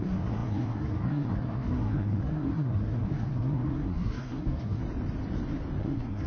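Steady road and engine rumble of a car driving through road tunnels, heard from inside the cabin; the rumble drops a little for a moment in the open stretch between two tunnels.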